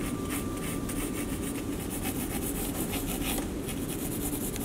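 Pencil drawing on sketchbook paper: graphite scratching in many quick, short strokes, one after another, as the lines are sketched in.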